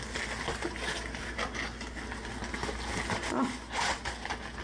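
Rustling and light crinkling of packaging as a rolled fabric paint-by-numbers canvas is handled and slid back into its pouch, with a short voice-like hum about three and a half seconds in.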